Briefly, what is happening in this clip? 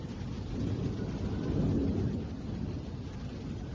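Fast-flowing muddy floodwater rushing through a street.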